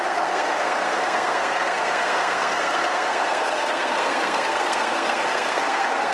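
Case 1030 tractor's diesel engine running steadily, heard from inside the cab.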